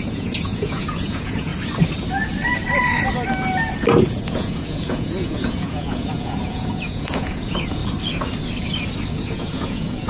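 A bird calls briefly about two and a half seconds in, followed by a single loud, sharp knock about half a second later over a faint outdoor background. A few faint clicks are scattered around it.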